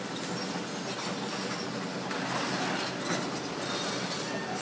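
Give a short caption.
Demolition excavator working.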